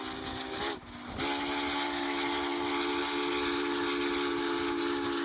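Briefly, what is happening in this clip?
Union Pacific 844's chime steam whistle blowing several tones at once in four blasts, long, long, short, long: the grade-crossing signal. Under and around it runs a steady rumble of road and wind noise from the car pacing the train.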